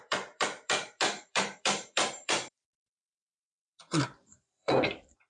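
Hammer tapping a small pry bar in a quick, even run of about nine strikes, roughly three a second, then two separate knocks near the end, working carved wooden ornaments loose from an old wooden window cornice.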